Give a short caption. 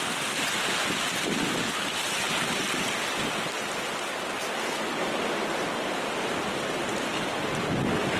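Pacific Ocean surf washing through a rock arch and over a shallow rocky pool.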